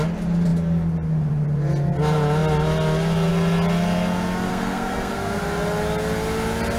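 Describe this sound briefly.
Toyota GT86 cup car's 2.0-litre flat-four boxer engine, heard from inside the cockpit, running hard at high revs.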